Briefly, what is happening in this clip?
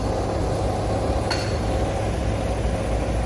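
Diesel engine idling steadily as a dump truck tips a load of sand with its bed raised.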